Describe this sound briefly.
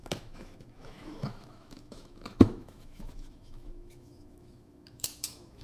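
Folding knife blade slicing packing tape on a cardboard box, with scattered sharp clicks and scrapes. Later the cardboard flaps open and the packaging rustles and crinkles.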